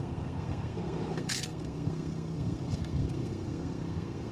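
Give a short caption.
Steady low outdoor rumble of background noise.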